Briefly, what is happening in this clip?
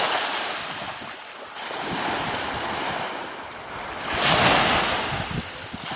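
Sea surf.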